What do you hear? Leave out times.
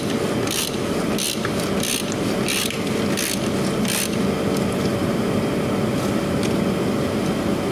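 Socket ratchet clicking as it tightens the oil filter housing cap.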